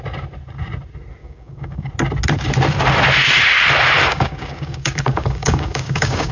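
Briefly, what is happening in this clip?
A hamster gnawing at a peanut in its shell: quick, irregular little crunching clicks of its teeth on the shell.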